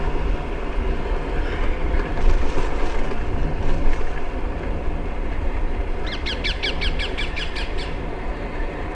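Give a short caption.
Wind buffeting the microphone of a camera on a moving bicycle, a steady low rumble.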